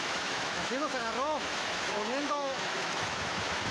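Heavy rain falling steadily onto the shed roof and the waterlogged yard, a loud, even hiss.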